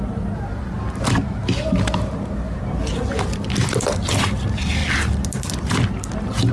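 Clear blue glitter slime being pressed, folded and squeezed by hand. It makes irregular sticky clicks and small pops, the loudest about three and a half seconds in.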